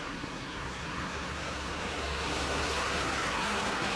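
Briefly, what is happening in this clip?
Outdoor road traffic.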